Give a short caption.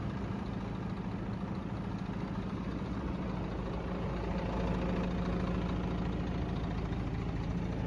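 Scania P124L 420 truck's 12-litre straight-six diesel idling steadily.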